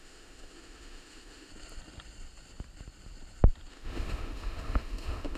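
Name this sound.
kneeboard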